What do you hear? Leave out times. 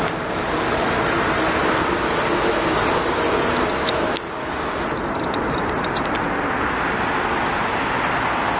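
Steady city road-traffic noise.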